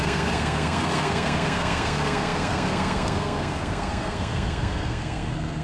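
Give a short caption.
Fire trucks' diesel engines running as they pull out and drive off.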